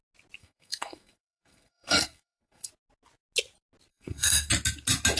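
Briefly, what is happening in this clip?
Metal spoon and fork clinking and scraping against a plate and a small bowl in short scattered clicks.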